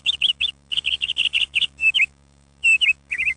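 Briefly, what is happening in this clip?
A songbird chirping and singing fast trilled phrases, in repeated bursts with short pauses, over a faint steady low hum.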